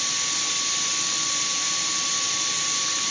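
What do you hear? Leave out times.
CNC plasma cutter torch cutting steel plate: a loud, steady hiss of the plasma arc and air that jumps up a moment in as the torch restarts after its pause between cuts, with a thin high whistle over parts of it.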